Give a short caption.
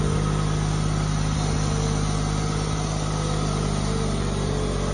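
Heavy dump truck's diesel engine running at a raised speed.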